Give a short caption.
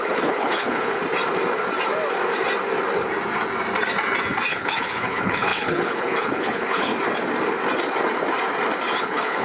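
Truck-mounted borewell drilling rig running loud and steady as the drill rod goes down into the borehole, with continual metallic clatter throughout.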